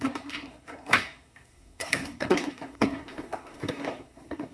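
Handling noises: toys and objects being moved about close to the microphone, with irregular knocks and rustles.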